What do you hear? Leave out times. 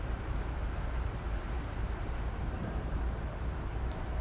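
Road traffic at a city intersection.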